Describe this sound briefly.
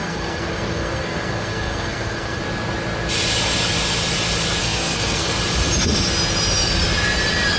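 R68A subway train standing at a platform with a steady hum.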